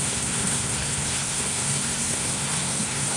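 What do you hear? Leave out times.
Prawns and chopped onions sizzling steadily in a non-stick kadhai: an even, soft hiss.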